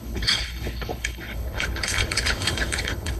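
Metal ice cream scoop working vanilla ice cream out of a tub and onto a ceramic plate: one sharp click about half a second in, then a quick run of small clicks and scrapes in the second half.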